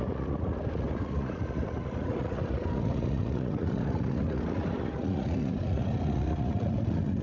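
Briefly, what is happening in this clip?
Fire truck siren wailing in long slow sweeps.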